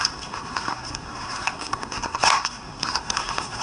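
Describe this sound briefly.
Plastic container puzzle, a shape-shifting twisty puzzle, turned by hand: an uneven run of small clicks and clacks as its pieces turn and shift.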